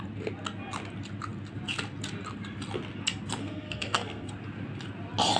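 Raw green mango being bitten and chewed close to the microphone: crisp crunches and wet mouth clicks every fraction of a second, with one louder, longer crunch near the end.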